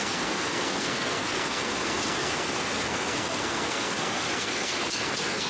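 Mountain-river waterfall: white water pouring over and between boulders, a loud steady rush.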